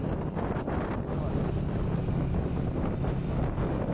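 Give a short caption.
Wind buffeting the microphone on a moving motorcycle, with the motorcycle engine running underneath.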